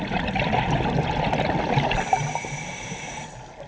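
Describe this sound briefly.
A scuba diver breathing through a regulator underwater: a short hiss on each inhale.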